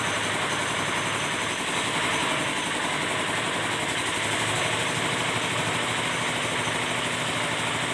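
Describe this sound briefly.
Small stationary engine running steadily at a constant speed.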